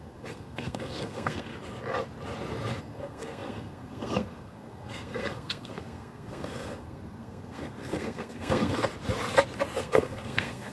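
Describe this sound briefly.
A hollow plastic cauldron is handled and turned over against fabric, making rubbing and scraping sounds with scattered light knocks.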